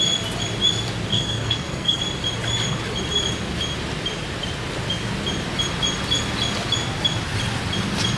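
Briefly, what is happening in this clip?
Wood fire crackling under a cooking pot.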